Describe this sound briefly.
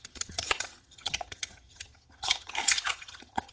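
Crinkling and tearing of a Topps Heritage baseball card pack's wrapper being ripped open, with light rustling and clicks of cards and cardboard being handled.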